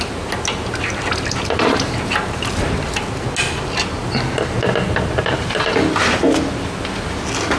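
Automatic transmission fluid dripping from the fill/level hole of the Aisin 09D gearbox pan as it overflows the level tube, a sign the tube has filled, with scattered clicks and knocks as a gloved hand pulls the filler hose out, most of them between about one and a half and six and a half seconds in.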